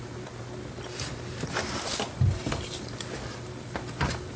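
A utensil being worked in a pan of thick, creamy soup: a few light, scattered taps and knocks, faint overall, over a low steady hum.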